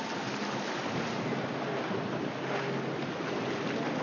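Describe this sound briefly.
Outboard motors of center console boats running at speed as several boats pass one after another, the engine note changing as each goes by. Water spray and waves under the hulls, with wind noise on the microphone.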